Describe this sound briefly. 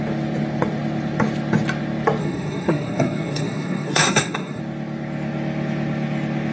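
Wooden spoon stirring minced garlic in melted butter in a stainless steel skillet.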